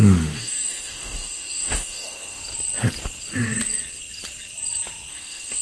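Crickets chirping steadily in a night insect chorus, with a high pulsing trill. A brief low voice sound falling in pitch comes right at the start, and there are a few faint footstep-like taps.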